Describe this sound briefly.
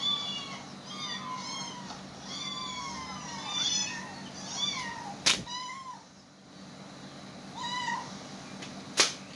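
Cats meowing.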